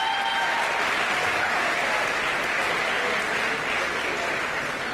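A large audience applauding, a steady clapping that slowly fades.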